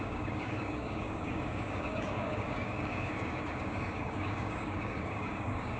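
Steady low hum and hiss of outdoor background noise, with no clear bird call or distinct event.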